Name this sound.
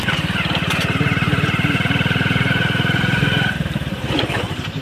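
motorcycle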